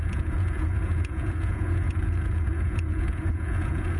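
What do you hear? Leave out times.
Steady, loud wind and road rumble on a seat-post-mounted GoPro Hero 2 while riding a road bike, with frequent small ticks and knocks from the bike and road surface.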